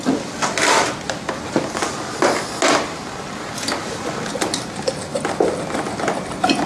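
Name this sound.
gearbox parts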